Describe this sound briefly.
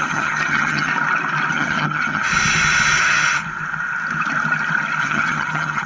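Scuba diver breathing underwater through a regulator.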